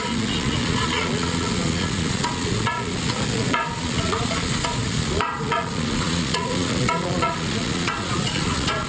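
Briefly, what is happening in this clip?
Masala mutton chops frying on a large iron tawa: a steady sizzle, broken by frequent irregular metal clicks and scrapes as the food is stirred and worked on the griddle.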